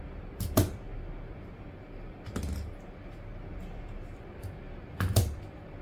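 Light clicks and knocks of small phone parts and a precision screwdriver being handled and set down on a work mat: three short knocks, the loudest a quick pair near the end.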